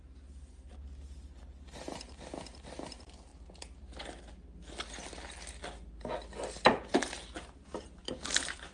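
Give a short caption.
Hands squeezing, pressing and kneading slime, making dense crackling and popping.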